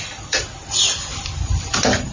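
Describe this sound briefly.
Irregular metallic clinks and ticks of a spanner working on the brake pipe fittings of an ABS unit as they are loosened.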